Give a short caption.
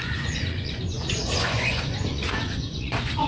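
Yamaha Mio Sporty's small single-cylinder four-stroke engine idling steadily, with a rough noise from the CVT that the mechanic traces to the kick-starter pin rubbing on the pulley shaft. Birds chirp over it several times.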